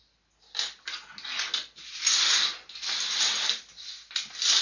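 Loose plastic Lego bricks clattering and clicking as hands rake through the piles and handle pieces. It starts about a second in and is loudest around two and a half seconds in and again near the end.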